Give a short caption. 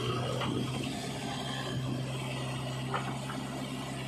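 JCB 3DX backhoe loader's diesel engine running steadily as its bucket tips soil into a tractor trolley, with a few short knocks scattered through.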